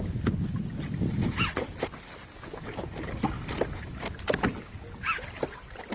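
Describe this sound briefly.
Small boat at sea, with water slapping and knocking against the hull and wind on the microphone.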